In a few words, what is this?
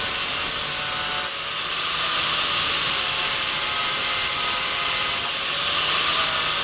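angle grinder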